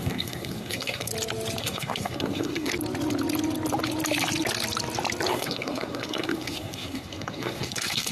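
Catfish thrashing and wriggling in shallow muddy water, with water trickling and sloshing throughout. There are sharp splashes here and there, one loud one about two seconds in and a cluster near the end.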